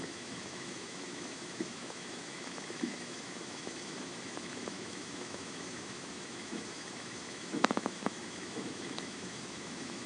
막걸리 만들기 과정 (시작 96시 후에) Rice wine fermentation (4th day) - 막걸리 만들기 과정 (시작 96시 후에)Rice wine fermentation (4th day)
막걸리 만들기 과정_(시작 96시 후에) Rice wine fermentation (4th day)